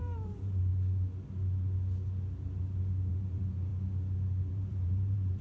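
A black kitten gives one short meow at the very start, rising and falling in pitch, over a steady low hum; a brief click comes near the end.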